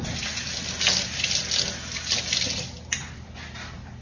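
Kitchen tap running as hands are washed under it, a steady rush of water that cuts off about three seconds in.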